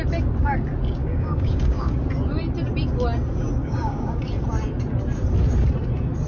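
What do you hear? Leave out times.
Steady low road and engine rumble of a moving car heard from inside the cabin.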